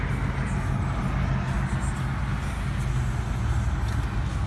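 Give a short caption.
2013 BMW X3 28i's turbocharged 2.0-litre inline four-cylinder idling steadily in park, heard from inside the cabin as an even low hum with a faint hiss above it.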